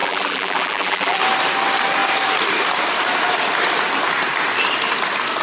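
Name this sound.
applause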